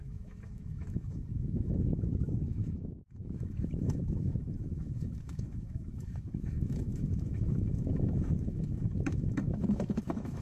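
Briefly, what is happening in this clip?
Low wind rumble on the microphone over water sloshing and dripping as a wet keepnet is hauled out of the lake.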